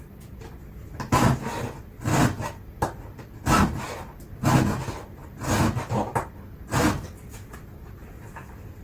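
Hand file rasping across a chainsaw chain's cutter teeth, sharpening the chain: six strokes about a second apart, starting about a second in.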